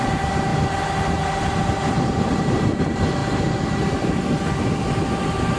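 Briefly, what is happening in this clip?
Farm machine engines running steadily while a combine harvester's unloading auger discharges paddy into a carrying tank.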